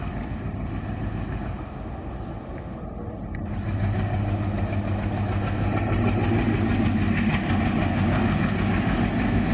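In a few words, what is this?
freight train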